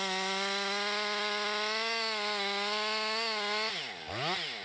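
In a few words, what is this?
chainsaw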